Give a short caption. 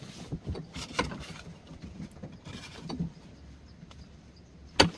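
Handling knocks and rubs at the workbench.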